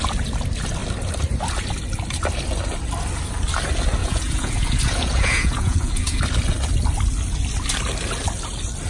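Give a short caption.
Water from an outdoor standpipe tap trickling and splashing over a cupped hand and a drinking Alaskan Malamute's muzzle onto wet ground.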